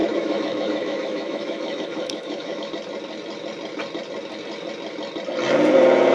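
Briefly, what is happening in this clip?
Tamiya MFC-02 sound unit playing a simulated V8 engine through its small chassis speaker.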